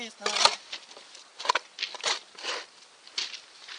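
A shovel digging into soil and debris: a sharp knock of the blade about half a second in, then several short, separate scrapes.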